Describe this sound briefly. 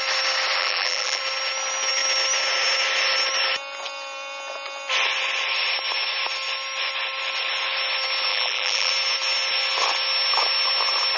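Shop vacuum running steadily with a high whine and rushing hiss, sucking dirt and debris through its hose off the truck's floor.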